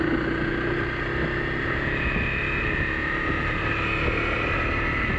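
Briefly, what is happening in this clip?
Honda CRF250L Rally's single-cylinder four-stroke engine running under way on a dirt trail.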